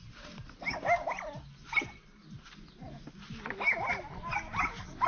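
A dog barking in short bursts: a few barks about a second in and one near two seconds, then a quicker run of barks near the end.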